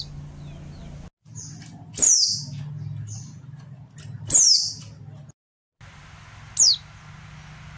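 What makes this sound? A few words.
white-eye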